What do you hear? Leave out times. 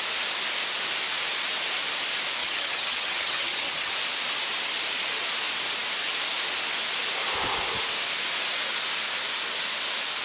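Waterfall rushing over rock: a steady, loud hiss of falling water.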